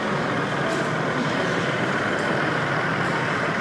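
Steady din of a crowded hall, with a few faint clicks.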